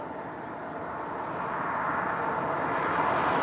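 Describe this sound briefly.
Irish Rail 2600 class diesel railcar running across the causeway and viaduct.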